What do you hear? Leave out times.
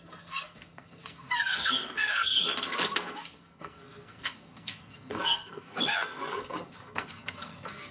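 Trolley floor jack being wheeled across a concrete floor and pumped up under the rear differential to take its weight for removal, with bursts of clattering and short squeaks.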